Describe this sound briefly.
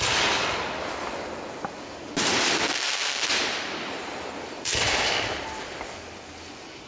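Aerial firework shells bursting.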